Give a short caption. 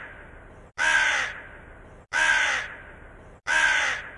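A crow cawing.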